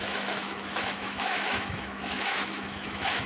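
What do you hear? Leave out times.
Plastic courier mailer crinkling and rustling as hands tear it open and pull out a plastic-wrapped packet.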